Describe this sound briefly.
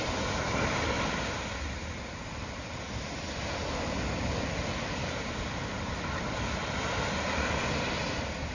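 Small ocean waves breaking and washing up a sandy beach.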